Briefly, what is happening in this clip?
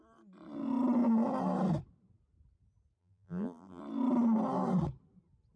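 Male lion roaring.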